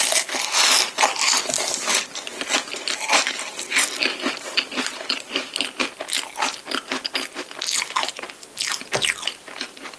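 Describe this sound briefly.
Close-miked crunching and chewing of a chocolate-coated palmier carré, a flaky French puff pastry, taken with whipped cream: many crisp, crackly bites and chews one after another.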